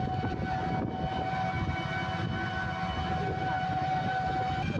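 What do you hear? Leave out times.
Wind rushing over the microphone and road noise from a moving vehicle.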